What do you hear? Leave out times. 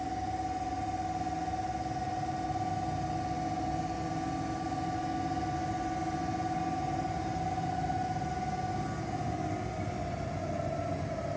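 Coaxial-cable screening machine running with a steady mechanical whine over a hum.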